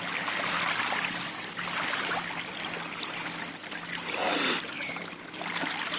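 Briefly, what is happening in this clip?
Small waves lapping at the shore in an uneven wash.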